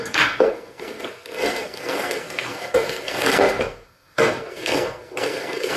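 Hand-cranked metal food mill turning, its blade scraping and grinding boiled potatoes through the perforated disc in rough repeated strokes. There is a brief break a little under two-thirds of the way through.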